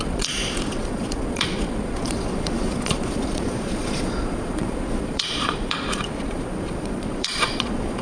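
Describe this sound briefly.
Flush cutters snipping through a surface-mount electrolytic capacitor on a circuit board, cutting away the can and clipping its legs to remove it. Five sharp snips come at uneven intervals over a steady low hiss.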